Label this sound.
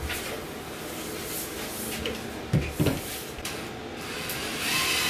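drill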